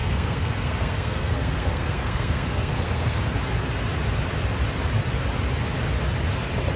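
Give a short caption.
Steady rushing water below a dam: an even roar, heaviest in the low end, that stays unchanged throughout.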